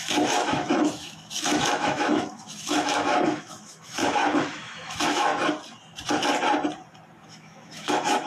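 Serrated knife slicing green onions on a wooden cutting board: a rasping stroke about once a second, with a longer pause about six and a half seconds in.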